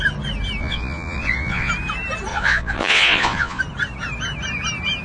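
Birds singing, with warbling phrases and short chirps throughout, and one short, loud burst of noise about two and a half seconds in.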